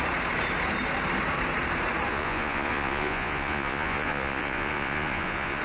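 Steady running noise of large buses and traffic, with a brief hiss about a second in; no telolet horn sounds.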